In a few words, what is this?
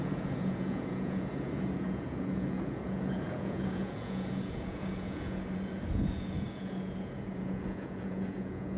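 truck engine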